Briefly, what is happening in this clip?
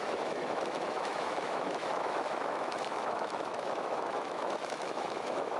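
Ride on a Yamaha Enticer 125 motorcycle through wet streets: a steady rush of wind on the microphone and tyre hiss over the engine's running.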